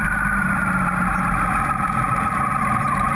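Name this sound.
motorcycle engines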